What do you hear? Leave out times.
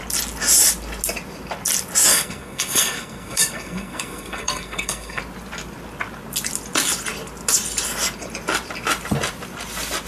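Eating at close range: utensils clicking and scraping against a dish, mixed with small wet, sticky mouth sounds of eating thick Chapagetti black-bean noodles.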